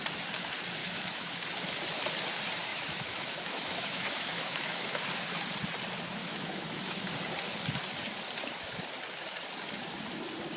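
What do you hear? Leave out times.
Lake Superior water washing among ice-crusted shoreline rocks and slush ice: a steady fine hiss with many small ticks and crackles.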